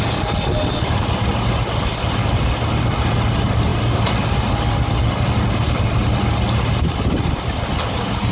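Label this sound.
ground vehicles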